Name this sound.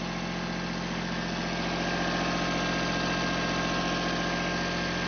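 tractor engine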